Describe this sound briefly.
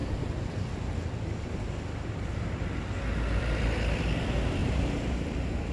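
Honda Beat scooter riding through city traffic: wind buffeting the handlebar-mounted microphone over the scooter's engine and road noise.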